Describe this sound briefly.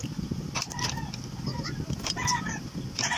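Chickens clucking.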